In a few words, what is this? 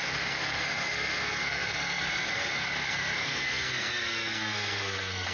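engine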